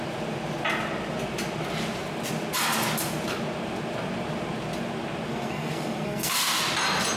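About four short, harsh bursts of noise from work on a clamped steel tube, the later ones with a metallic clink, over a steady low workshop hum.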